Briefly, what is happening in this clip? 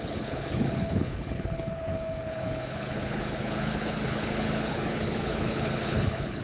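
Honda NC750X's parallel-twin engine running as the motorcycle rides along, its note shifting through the bends, with heavy wind noise buffeting the microphone.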